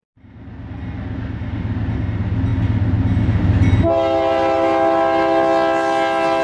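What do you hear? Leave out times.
Freight trains passing at close range.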